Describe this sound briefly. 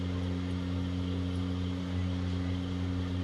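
Electric kitchen mixer grinder running with a steady hum, coarsely grinding roasted green chillies with garlic.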